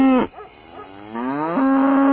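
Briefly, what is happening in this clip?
Cows mooing: about five long, drawn-out moos one after another, over a steady high-pitched background tone.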